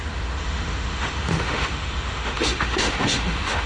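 Gloved boxers sparring: a run of about eight short, sharp sounds of punches and quick breaths, bunched in the second half.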